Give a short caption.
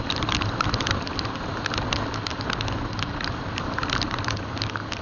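Motorcycle riding noise in the rain.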